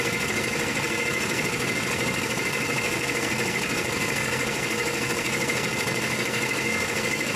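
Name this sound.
hydraulic press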